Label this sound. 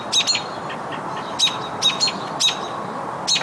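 robin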